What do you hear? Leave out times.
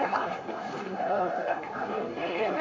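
Crowd chatter: many people talking over one another.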